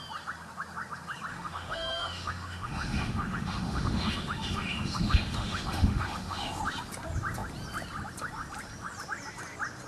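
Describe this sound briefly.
Outdoor wildlife ambience: a dense chorus of fast, clicking calls runs under short, repeated chirps from small birds.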